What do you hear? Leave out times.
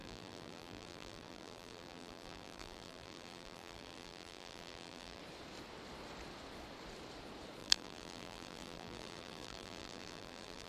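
Steady hiss of bicycle tyres rolling over hard-packed beach sand, mixed with wind.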